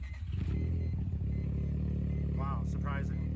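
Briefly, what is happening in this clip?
1993 Mazda RX-7's twin-turbo rotary engine idling.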